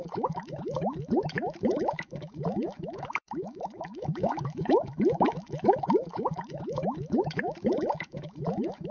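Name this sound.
water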